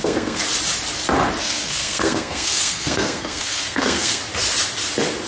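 Paint roller on an extension pole rolling coating over a textured epoxy flake floor: rough back-and-forth strokes about once a second, each starting with a short knock.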